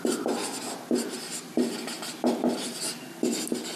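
Marker pen writing on a board: a run of short, separate pen strokes and taps, roughly two or three a second at an uneven pace.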